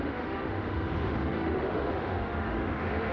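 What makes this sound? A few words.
jet engine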